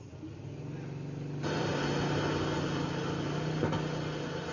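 Sound from a Sony MHC-VX500 mini hi-fi's FM tuner through its connected speaker, a rushing noise with a steady low hum. It builds slowly, then jumps suddenly louder with a click about one and a half seconds in as the intermittent speaker relay makes contact, with another click near the end.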